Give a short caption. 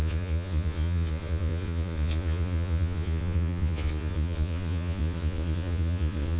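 Diesel locomotives running past with a loud, steady low rumble and engine hum.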